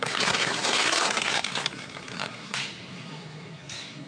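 Plastic bag of dried mango crinkling as it is picked up and handled: a dense crackle for about a second and a half, then a few short crinkles.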